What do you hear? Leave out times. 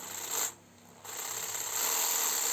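NRT Pro cordless jigsaw running with its blade free in the air, not cutting.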